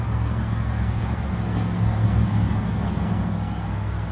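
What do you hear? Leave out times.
Road traffic: a steady low rumble of motor vehicles.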